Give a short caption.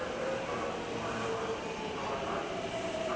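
Hankyu 8300 series electric train running along an underground station platform: a steady rumble of wheels and running gear, echoing in the enclosed station.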